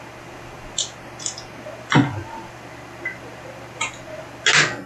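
A few faint, short clicks and taps from trading cards and plastic card holders being handled and set down, the last one the loudest.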